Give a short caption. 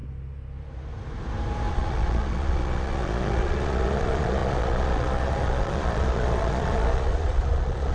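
Car engines idling with people talking around them.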